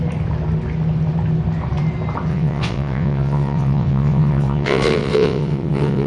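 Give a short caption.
Metal spatula and aluminium lid clanking and scraping against an aluminium kadai of simmering fish curry: a string of sharp, irregular clanks over a steady low hum.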